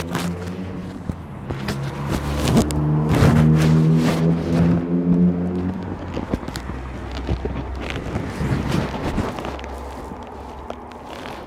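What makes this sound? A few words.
footsteps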